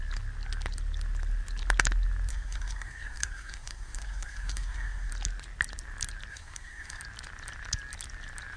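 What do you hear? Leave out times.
An egg frying in a pan, recorded close up.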